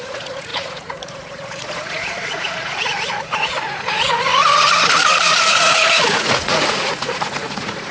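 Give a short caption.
Radio-controlled racing boat's motor whining at high speed, rising in pitch and growing louder as the boat runs in toward the shore, with the hiss of its spray.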